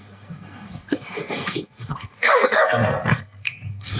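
A man's sneezing fit: two loud bursts, about one second and two and a half seconds in, the second the louder.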